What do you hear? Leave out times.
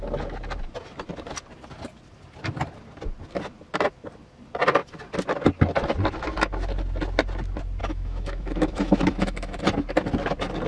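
Hard plastic parts of a 1/10-scale RC crawler body being handled and fitted together: irregular clicks, taps and light knocks.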